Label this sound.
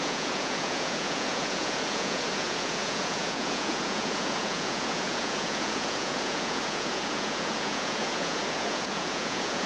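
waterfall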